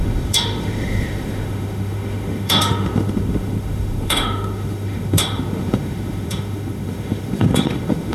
Cerro Sombrero, Primavera, Magallanes y la Antártica Chilena, Chile - storm log - cerro sombrero flagpole
flagpole - wind SW 24 km/h, ZOOM F1, XYH-6 cap
Cerro Sombrero was founded in 1958 as a residential and services centre for the national Petroleum Company (ENAP) in Tierra del Fuego.
Región de Magallanes y de la Antártica Chilena, Chile